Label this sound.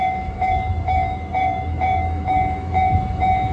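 level crossing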